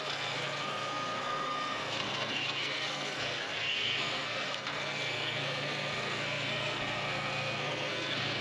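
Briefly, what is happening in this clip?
Diesel TYM tractor running with a loader-mounted Lane Shark hydraulic brush cutter spinning and chewing through brush. The cutter's whine slows and speeds back up several times: moving the loader hydraulics drags its speed down a little.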